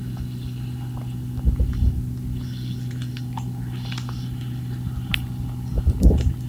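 New Holland 8070 combine harvester running steadily while cutting rice, heard as a distant even engine drone. Low rumbles of wind on the microphone come about one and a half seconds in and again near the end.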